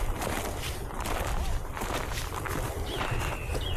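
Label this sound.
footsteps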